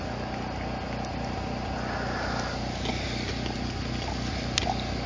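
Steady low hum of a running motor, such as a fan or generator, with a couple of sharp clicks near the end.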